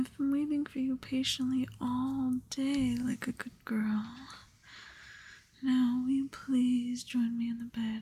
Speech > Solo speech
I've been waiting patiently for you all day, now can I help you relax?
Daddy, Sexy